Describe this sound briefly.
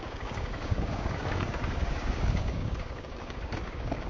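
KTM 690 Enduro R's single-cylinder engine running on a rough, steep descent, with irregular knocks and jolts from the bike over rocky ground.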